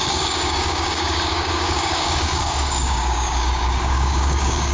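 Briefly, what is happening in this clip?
Diesel engine of heavy road-construction machinery running steadily with a deep hum, growing gradually louder.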